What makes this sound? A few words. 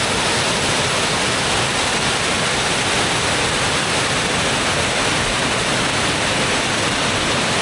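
waterfall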